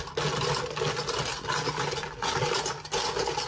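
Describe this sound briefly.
Toys and small plastic objects being rummaged through.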